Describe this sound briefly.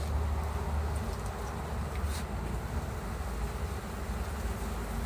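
Honey bees buzzing steadily around an open hive box as a honey frame is held up over it, over a low rumble.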